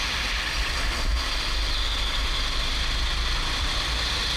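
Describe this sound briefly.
Go-kart running at speed on track, heard onboard as steady engine and wind noise on the microphone.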